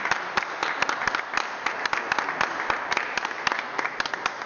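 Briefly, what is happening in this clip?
A small audience applauding.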